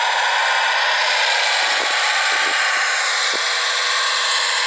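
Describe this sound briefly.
Whine of a radio-controlled scale Caterpillar 973D track loader's electric motors and hydraulic pump, its pitch rising and falling as the model drives through snow and moves its bucket.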